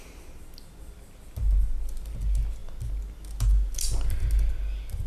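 Typing on a computer keyboard: scattered key clicks starting about one and a half seconds in, over a low rumble.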